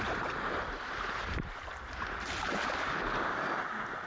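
Small sea waves washing on the shore, with wind on the microphone, the noise swelling and ebbing. A single sharp click about one and a half seconds in.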